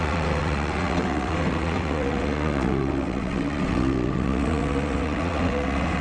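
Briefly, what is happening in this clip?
Case 1845C skid steer's four-cylinder diesel engine running steadily.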